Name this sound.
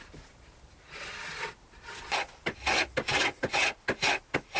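hand plane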